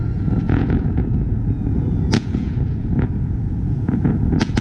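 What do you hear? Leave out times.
Fireworks display.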